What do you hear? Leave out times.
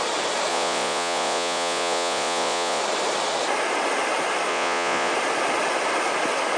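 Fast mountain stream of snowmelt rushing over rocks.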